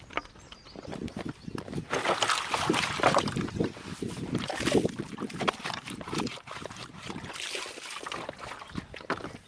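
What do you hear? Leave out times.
Chickens clucking.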